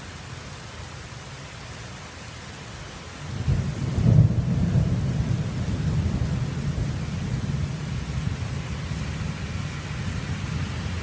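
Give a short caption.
Heavy rain falling steadily.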